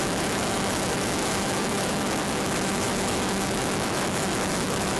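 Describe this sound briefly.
Turnigy Park 250 2200 kV brushless motor driving a 5x4.3 propeller in flight, a loud steady whine under heavy wind rush on the plane's on-board camera microphone.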